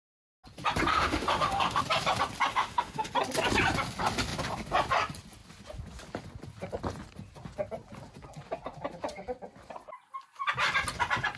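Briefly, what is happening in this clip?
Roosters and hens clucking and squawking in repeated loud bursts, with two brief dead-silent breaks between them.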